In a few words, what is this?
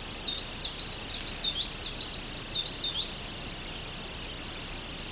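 bird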